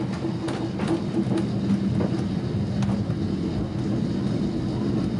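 A 1902 Great Orme Tramway cable-hauled tram car running along its track, heard from inside the car: a steady hum and rumble with scattered, irregular clicks and rattles.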